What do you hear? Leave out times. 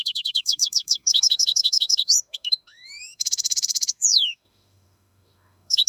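Wild-caught European goldfinch singing: long phrases of rapid, high twittering trills and chirps, broken by short pauses.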